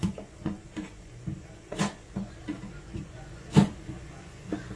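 Garlic cloves being crushed under the flat of a chef's knife on a wooden chopping board: a string of uneven sharp knocks as the palm presses and strikes the blade, the loudest a little under four seconds in.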